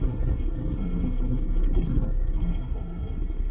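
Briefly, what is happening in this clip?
Ferry engine and propellers running with a steady low rumble while the vessel comes in to berth.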